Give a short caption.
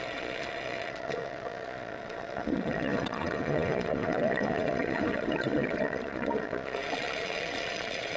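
Scuba diver breathing through a regulator underwater.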